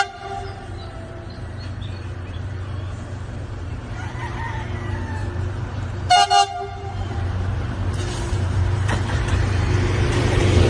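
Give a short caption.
Diesel-hydraulic locomotive approaching and passing with its engine running.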